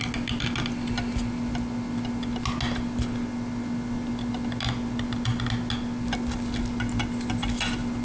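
Steel engraving knife cutting into a stone seal held in a brass carving vise: clusters of short, scratchy clicks as the blade chips the stone, with pauses between strokes. A steady low hum runs underneath.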